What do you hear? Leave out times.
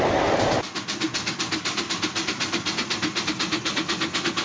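Street traffic noise.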